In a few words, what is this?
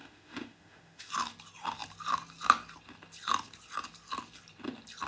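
ice chewing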